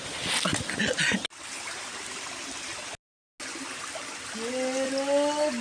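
Young men laughing and shouting. After an abrupt cut comes the steady rush of a rocky stream, and about four and a half seconds in a man's voice holds a long sung note.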